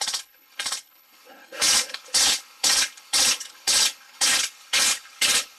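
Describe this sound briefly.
Drozd Blackbird BB gun, converted to full-auto with a Sergey board and running on a high-pressure air tank, firing about a dozen short bursts of BBs into the target. Three softer bursts come first, spaced out.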